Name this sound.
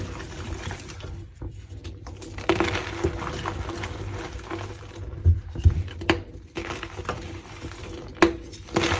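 gym chalk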